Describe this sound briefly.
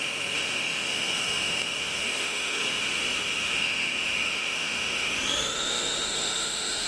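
Small electric food processor churning heavy whipping cream into butter, its motor running with a steady high whine.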